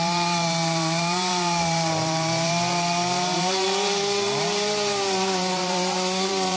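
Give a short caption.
Two-stroke gasoline chainsaw held at full throttle, cutting through logs of a fallen tree trunk.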